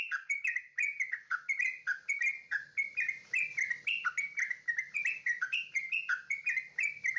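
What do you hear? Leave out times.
A yellow-vented bulbul (trucukan) singing its long, loud 'goklikan' chatter.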